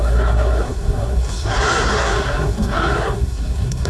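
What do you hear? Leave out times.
A teenage boy crying quietly.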